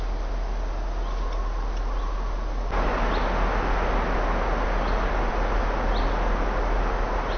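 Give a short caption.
Forest ambience: a steady outdoor hiss with small birds chirping now and then, and a few faint clicks of a knife slicing garlic over a pot.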